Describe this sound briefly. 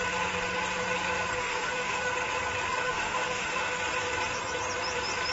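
An engine running steadily at an even hum.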